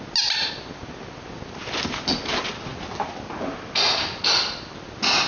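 Squeaker dog toy squeezed in short squeaks: two sharp, loud squeaks about half a second in, a few softer ones in the middle, then three louder squeaks near the end.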